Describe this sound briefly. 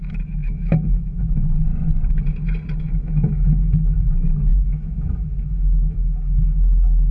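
Jeep Wrangler TJ's engine running steadily at crawling speed, a low drone.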